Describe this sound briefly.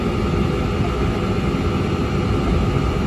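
LNER Azuma high-speed train passing through the station without stopping.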